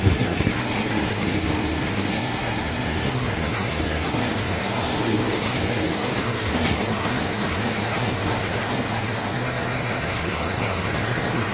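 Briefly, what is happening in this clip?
Ocean surf breaking on the beach below, heard as a steady wash of noise.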